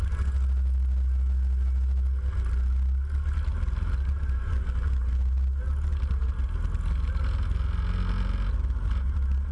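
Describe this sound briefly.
Motorcycles riding in a group at steady road speed, heard from a bike-mounted camera: a steady low rumble of engines and wind on the microphone.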